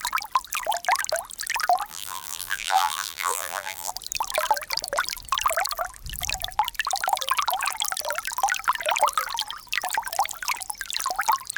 Le Pont-de-Montvert, France - Tarn spring
The Lozere Mounts. This is the Tarn spring. Water is just born to earth.